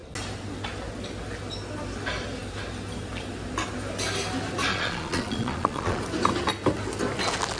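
Dishes and cutlery clinking in quick, irregular light knocks over a steady low hum.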